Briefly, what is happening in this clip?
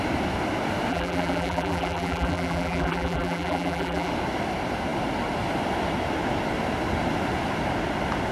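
Ocean surf: a steady, unbroken wash of waves breaking on a rocky shore.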